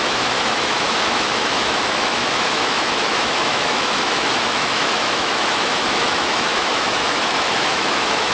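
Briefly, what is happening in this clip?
Steady, loud rushing of air, an even hiss with no breaks.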